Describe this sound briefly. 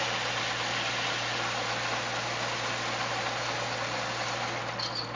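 Truck-mounted well-drilling rig's engine running steadily.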